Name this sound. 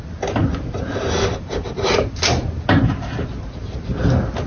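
wallpaper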